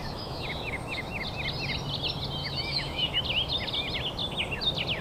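Many small birds chirping in quick, overlapping high notes that sweep downward, over a faint low rumble of outdoor background noise; it fades out at the end.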